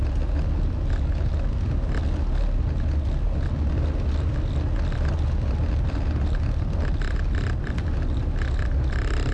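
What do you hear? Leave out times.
Steady rumble of wind on the microphone and road noise during a bicycle ride.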